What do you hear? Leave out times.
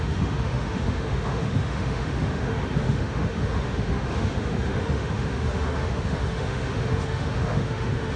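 Express passenger train running steadily, heard from aboard a coach: a constant loud rumble of the train on the rails.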